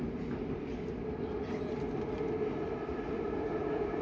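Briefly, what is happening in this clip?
Nagoya Municipal Subway 2000 series train running through the tunnel, heard from inside the car: a steady rumble that grows gradually louder.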